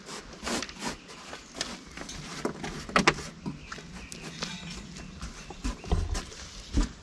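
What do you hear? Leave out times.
Irregular knocks, taps and scrapes of hands working at a steel charcoal kiln.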